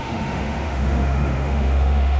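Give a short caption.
Mustang 608 compact wheel loader's diesel engine running as the machine moves on gravel.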